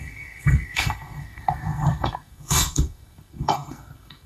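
Small clicks and knocks from a lever-operated watch crystal press being pushed down on a Seiko SKX013 case, then a sharp snap a little past halfway as the original crystal pops out of the case, the bezel coming off with it.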